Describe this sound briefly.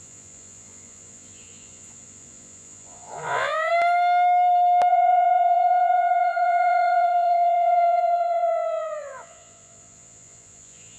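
Coyote lone howl blown on an MFK Mofo Howler hand call.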